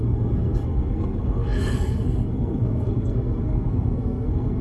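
Steady low rumble in a parked car's cabin, with a short breathy exhale, like a stifled laugh, about two seconds in.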